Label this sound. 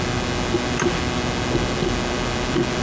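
computer mouse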